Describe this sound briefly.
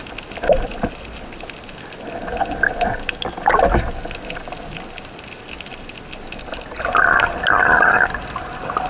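Underwater sound through a camera housing on a speargun: scattered knocks and scrapes as the diver handles the gun and a caught fish, over a faint steady hum.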